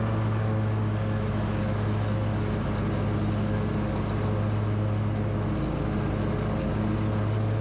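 Scag Tiger Cat zero-turn mower's engine running steadily while the blades of its 61-inch deck cut grass, heard up close from the operator's seat: a loud, even drone.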